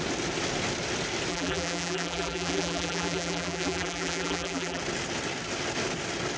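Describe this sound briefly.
Heavy rain beating steadily on a car's windshield and roof, heard from inside the cabin.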